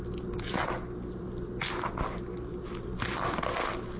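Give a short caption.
A fork folding a wet sauce into a bowl of flaked fish meat and breadcrumbs, with short irregular scrapes and taps of the fork against the bowl.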